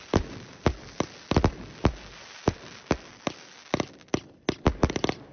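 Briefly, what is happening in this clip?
A 500-gram consumer firework cake firing.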